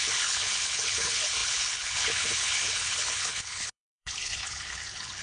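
Onion and spice masala sizzling in hot oil in a kadhai, stirred with a spatula. The sound cuts out completely for a split second about three and a half seconds in, then comes back a little quieter.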